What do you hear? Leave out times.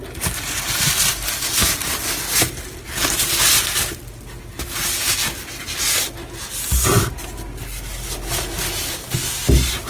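Thin LDPE plastic bag and wrapping sheet rustling and crinkling as a computer keyboard is slid out of it, with a few soft knocks of the keyboard's plastic case.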